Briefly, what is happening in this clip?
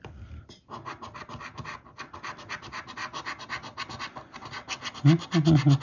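A coin scraping the scratch-off coating from a lottery scratchcard on a wooden table, a steady run of quick rasping strokes.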